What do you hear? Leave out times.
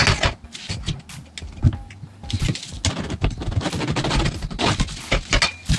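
Handling noise from a long aluminium straightedge ruler being lifted, slid and set down on a cutting mat over a sheet of vinyl: irregular rustles and light knocks.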